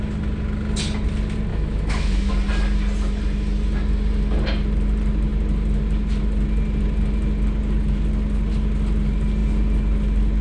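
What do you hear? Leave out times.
Alexander Dennis Enviro400 MMC double-decker bus's rear-mounted diesel engine running steadily, a loud low drone heard inside the lower deck, with a few light rattles or knocks.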